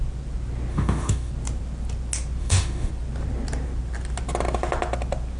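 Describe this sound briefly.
Plastic LEGO plates and bricks being handled and snapped together: irregular sharp clicks and short clattery bursts, over a low steady hum.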